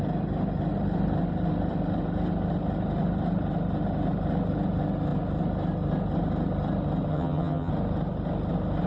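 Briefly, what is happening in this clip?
Kohler diesel engine of a TowerLight VB-9 mobile lighting tower running and driving its 5 kVA generator, under load from the lit metal halide lamps. A low, even drone. The seller reports that this engine runs unstably and smokes.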